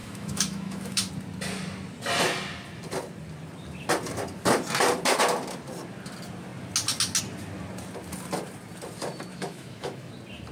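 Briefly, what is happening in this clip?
A series of sharp clicks and knocks, some coming in quick runs of several, over a low steady hum.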